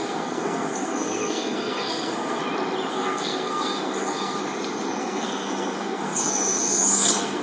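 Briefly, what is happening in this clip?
Barred owlets giving begging calls.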